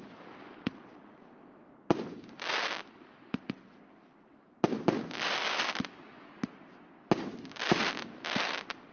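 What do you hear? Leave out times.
A 100-shot, 1.5-inch fireworks cake firing shot after shot.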